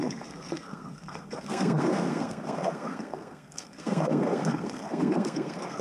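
Kayak paddle strokes splashing in river water, about four strokes a second or two apart, switching sides. Faint wind on the microphone between strokes.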